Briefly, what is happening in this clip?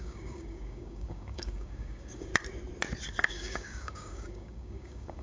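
Metal spoon scraping the inside of a small plastic yogurt cup, with a few sharp clicks of the spoon against the cup, and soft eating sounds as a spoonful of yogurt is taken.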